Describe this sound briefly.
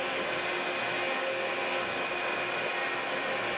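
Swiss-type CNC lathe cutting brass bar stock under flooding oil coolant: a loud, steady machining noise with a constant whine.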